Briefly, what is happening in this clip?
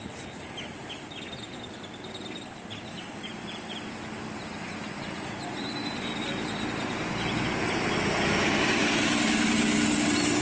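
A motor vehicle drives past on the street.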